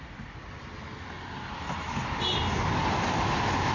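A road vehicle approaching and passing close by, its engine and tyre noise swelling over a few seconds and loudest near the end.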